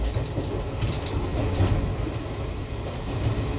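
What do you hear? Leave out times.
Indian Railways ICF passenger coach running at speed, heard from inside by the window: a steady low rumble with frequent irregular clacks from the wheels on the track.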